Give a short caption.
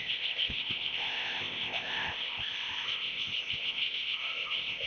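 A steady, high-pitched insect chorus with a fast, even trill.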